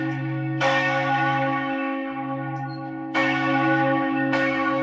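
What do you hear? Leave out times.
Church tenor bell being rung down: its clapper strikes the swinging bell in quick, even succession, each stroke ringing on into the next over a steady deep hum.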